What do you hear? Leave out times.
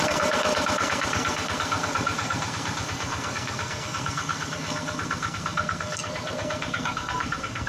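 Generator engine running steadily with a fast, even knocking beat.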